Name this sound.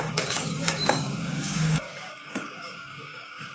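ladle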